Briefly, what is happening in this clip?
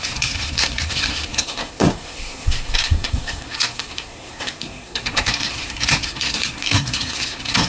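Hand screwdriver driving screws into an Alienware X51's plastic airflow shroud over the CPU heatsink fan: scattered clicks, taps and light scrapes of metal tool on screws and plastic, with a few sharper knocks.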